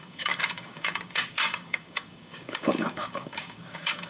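Hard plastic clicks and taps as a Lego brick model is handled: a scattering of sharp clicks, the two loudest close together about one and a half seconds in.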